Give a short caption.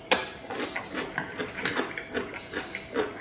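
Chopsticks clicking and scraping against a stainless steel bowl while eating stir-fried noodles.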